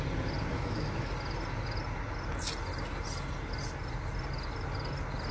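Outdoor ambience: a steady low rumble with faint, high chirps of several quick pulses each, repeating about twice a second. A brief click or rustle comes near the middle.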